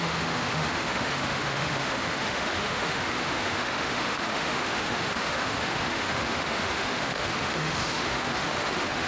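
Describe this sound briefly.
Heavy rain falling steadily in a downpour.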